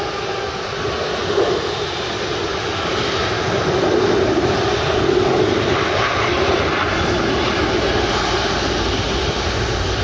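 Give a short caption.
Boeing 777-300 jet engines running at low thrust as the airliner taxis slowly.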